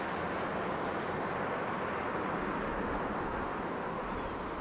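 CSX freight train rolling along the track: a steady noise of steel wheels running on the rails.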